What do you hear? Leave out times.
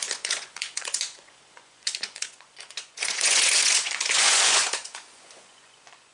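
Clear plastic bag of Lego pieces crinkling as it is handled and shaken, with the pieces inside clicking.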